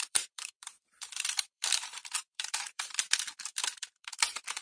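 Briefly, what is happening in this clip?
Hard plastic toy parts of a DX Minityra being handled.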